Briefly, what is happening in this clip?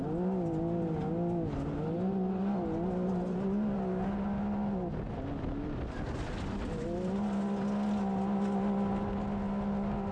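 Can-Am Maverick X3's turbocharged three-cylinder engine running hard at a steady high pitch, heard from inside the cab. Several times the pitch drops briefly and climbs back as the throttle comes off and on again, over a constant rush of wind and dirt.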